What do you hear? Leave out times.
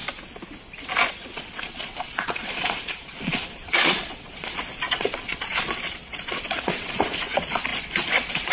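Long-pole harvesting sickle cutting at an oil palm's crown.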